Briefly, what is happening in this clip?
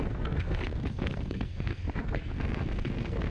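Loud, steady wind buffeting the microphone of a moving motorcycle, a constant low rumble.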